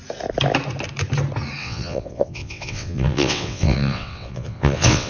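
Handling noise: a string of small clicks and knocks as things are moved about on a hard work surface, with one sharper knock about five seconds in.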